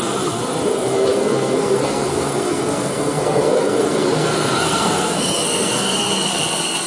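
South Western Railway Class 701 Arterio electric multiple unit running through the station and away, a steady rumble of wheels and running gear that fades over the last few seconds. A steady high-pitched whine starts about five and a half seconds in, with a single sharp click shortly after.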